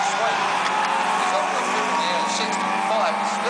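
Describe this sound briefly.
A pack of Euro Rod oval racing cars lapping the track, several engines overlapping, their pitch rising and falling as they accelerate and lift through the turns.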